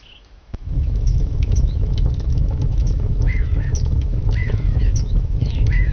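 Birds calling and chirping outdoors, with a short call repeating about once a second. About half a second in, a steady low rumble starts beneath them, with light scattered clicks.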